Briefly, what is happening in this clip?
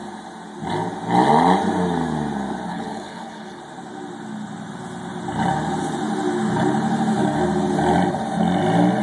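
1999 Ford F-150's 4.2-litre V6 exhaust through a single-in, dual-out Flowmaster 10 Series muffler, being revved in place.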